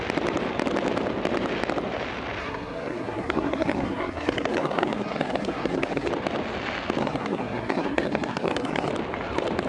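Fireworks display: a dense, unbroken run of crackling and small bangs from bursting aerial shells, many overlapping.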